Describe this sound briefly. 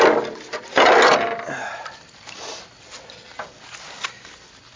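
The paper-thin, corroded sheet metal of a boat fuel tank's top is bent and torn back by hand.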